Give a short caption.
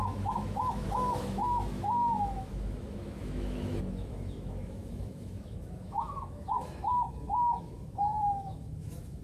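Caged zebra dove (Bangkok-bred perkutut) cooing: four phrases, each a quick run of short repeated coo notes ending on a lower, longer note.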